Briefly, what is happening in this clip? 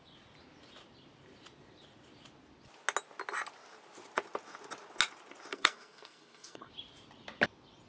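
Small engine parts clinking and tapping as they are handled on a workbench.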